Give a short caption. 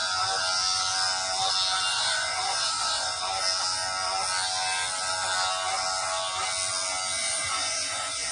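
Electric hair clipper switched on and running with a steady buzz as it shaves a man's head down close to the scalp.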